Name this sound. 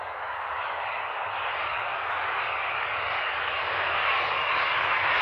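jet engine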